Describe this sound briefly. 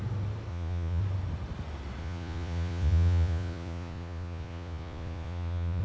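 Street traffic: cars passing close by.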